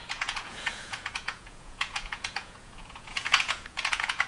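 Typing on a computer keyboard: quick runs of keystroke clicks in about three bursts, with short pauses between them.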